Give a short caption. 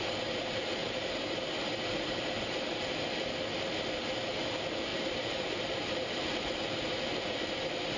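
F-16 jet engine and airflow heard from inside the cockpit in flight: a continuous, unchanging noise with a steady mid-pitched hum.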